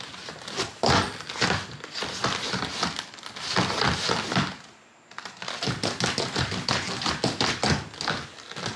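Footsteps of chunky rubber-soled sandals with tractor-tyre-style treads on a laminate wood floor: a quick, uneven run of taps and thuds as she steps and shuffles in place. There is a short lull about halfway, and the sound cuts off suddenly just before the end.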